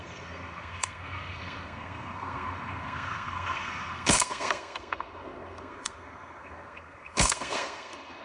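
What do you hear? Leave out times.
Hatsan Escort semi-automatic 12-gauge shotgun firing rifled slugs.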